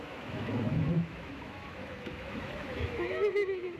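Water rushing steadily into the entrance of an enclosed tube water slide, with voices over it.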